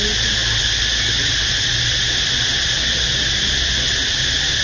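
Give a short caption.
Steady, shrill drone of insects in chorus, unbroken throughout.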